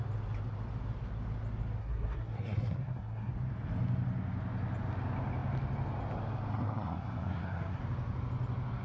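Steady low hum of a running vehicle engine, with outdoor traffic noise around it; the hum shifts in pitch a couple of times.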